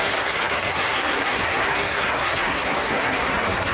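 Crowd of spectators applauding, a dense, steady clapping of many hands.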